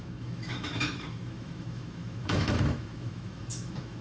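Kitchen clatter of cookware and dishes being handled: a few light clicks and scrapes, then a loud clattering knock about two and a half seconds in and a small click near the end.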